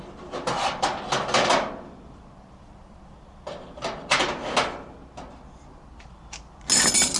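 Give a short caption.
Metal parts of a vertical smoker clinking and rattling as they are handled and fitted during assembly. The sound comes in several separate spells.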